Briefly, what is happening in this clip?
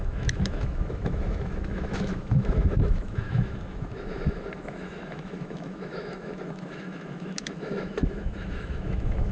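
Full-suspension mountain bike (Specialized Stumpjumper Comp 6fattie) ridden over a dirt trail: tyres rumbling over the ground with knocks and rattles from bumps, and a few sharp clicks.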